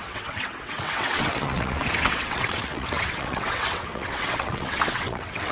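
Wind buffeting the microphone, a rumbling rush that grows stronger about a second in, over water lapping and splashing close by.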